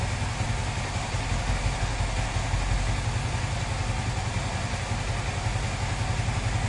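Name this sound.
motorcycle engine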